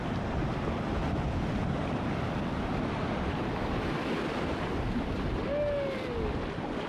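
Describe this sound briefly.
Ocean surf washing in and out at the shoreline, with wind buffeting the microphone.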